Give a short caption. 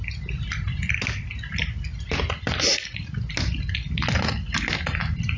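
Tabby cat crunching dry kibble: many short, irregular crunches as it chews.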